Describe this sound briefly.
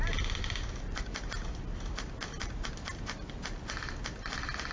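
Airsoft guns firing.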